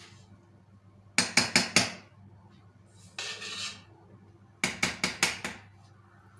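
Stainless steel mixing bowl knocked in two quick bursts of about five or six sharp metallic raps, with a brief scraping sound between them, as the last of the cake batter is shaken and scraped out.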